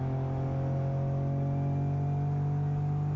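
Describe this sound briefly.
Peugeot 208 Rally4's turbocharged three-cylinder engine pulling hard under acceleration.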